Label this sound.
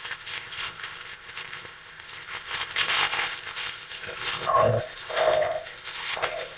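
packaging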